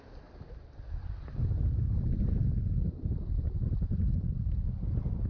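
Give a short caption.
Wind buffeting the microphone.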